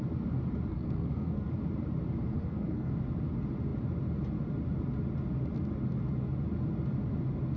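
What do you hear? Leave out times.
Steady cabin noise of a jet airliner on approach to landing: turbofan engines and rushing airflow heard from inside the cabin.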